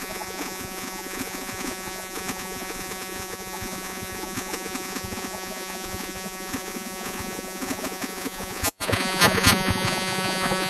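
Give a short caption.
Steady hiss of a TIG welding arc on aluminium pipe while filler rod is fed in by hand.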